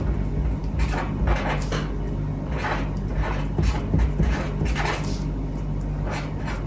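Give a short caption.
Handwriting on paper: a faint, continuous run of quick scratching strokes, over a low steady hum.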